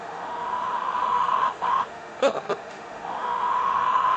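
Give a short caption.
Chickens calling: three drawn-out, steady calls that swell in loudness, the last the longest.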